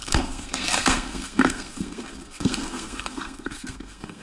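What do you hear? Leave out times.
Cardboard box being handled and opened.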